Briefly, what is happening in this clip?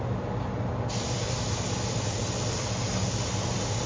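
Air spray gun hissing as it sprays paint.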